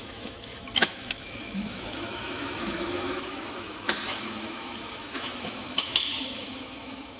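Razor electric mini dirt bike pulling away: a low motor whine rises and holds over a steady rattling hiss. Sharp clicks come about one, four and six seconds in.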